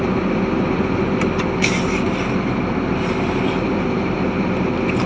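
Hino Ranger SG 280 TH's J08E-WD six-cylinder common-rail diesel idling steadily, heard from inside the closed cab. A brief click comes about two seconds in.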